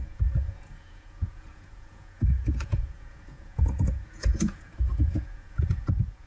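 Computer keyboard being typed on: sharp key clicks with a low thud to each stroke, in short uneven runs with pauses between them.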